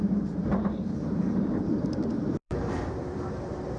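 Narrow-gauge electric railcar of the Tatra Electric Railway running, heard from inside the passenger car: a steady rumble with a low hum. About two and a half seconds in it drops out for a moment, then comes back as a lighter rumble.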